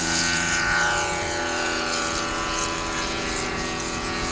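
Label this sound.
model airplane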